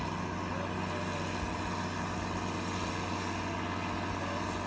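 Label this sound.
yarder engine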